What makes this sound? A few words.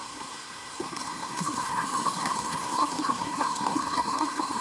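scuba bubbles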